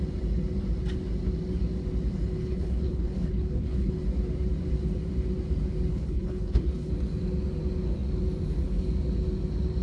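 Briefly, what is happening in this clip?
Airbus A321's IAE V2500 turbofan engines at low taxi thrust, heard inside the cabin over the wing: a steady low rumble with a constant hum that neither rises nor falls.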